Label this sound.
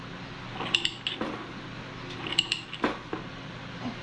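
pipe threader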